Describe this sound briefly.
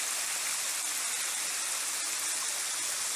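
Steady rushing of a shallow woodland creek flowing.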